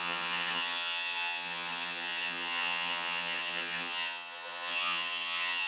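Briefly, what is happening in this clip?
Performax 4-1/2-inch compact circular saw cutting through old wooden flooring and plywood subfloor.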